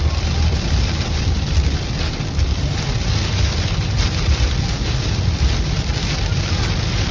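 Steady, loud noise inside a car driving on a highway through a heavy rainstorm: tyres hissing on the wet road and rain hitting the windshield and roof, over a strong low rumble from the car.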